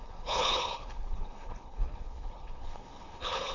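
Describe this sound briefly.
A man breathing hard.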